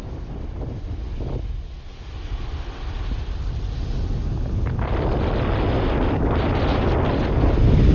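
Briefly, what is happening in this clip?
Wind buffeting the microphone.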